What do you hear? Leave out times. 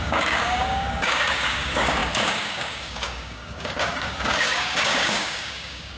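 A 5.7-litre V8 pickup engine running at low speed.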